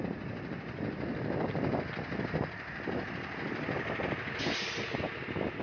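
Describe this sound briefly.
Knocking, scuffing and rubbing of a hand-held phone being jostled while someone climbs up into the cab of a Tata Signa 5530.S truck.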